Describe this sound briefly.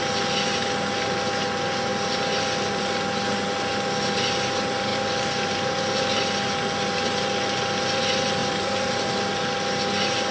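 Cine film projector running: a steady mechanical whirr and hiss with a constant high hum.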